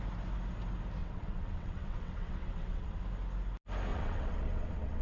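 Heavy diesel truck engine idling with a steady low hum. The sound cuts out for an instant about four seconds in, then carries on unchanged.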